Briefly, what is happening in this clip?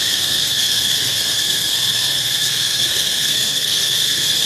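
Insect chorus: a loud, steady, high-pitched drone with no break.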